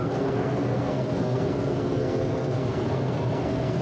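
Engines of several winged lightning sprint cars running together as the pack passes on a dirt oval. Many engine tones overlap into a loud, steady sound that holds level throughout.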